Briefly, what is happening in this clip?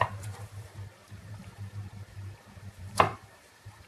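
Handling noise from a car keyless-entry kit: about seven scattered clicks and light knocks as the plastic remote fobs and the wiring harness are set down and picked up on a cloth-covered bench.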